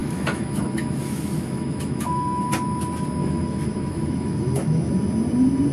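Tram running along the track, heard from the driver's cab: a steady rolling rumble with a few faint clicks and a thin steady high tone. From about four and a half seconds in, the whine of the traction motors rises steadily in pitch as the tram picks up speed.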